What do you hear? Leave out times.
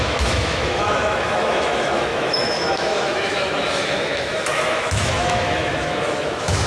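Basketball being bounced on an indoor court floor.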